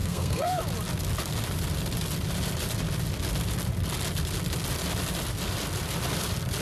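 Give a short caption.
Heavy rain drumming on a moving car's windshield and roof, heard from inside the cabin over a steady low road rumble, with gusts of heavier rain coming and going.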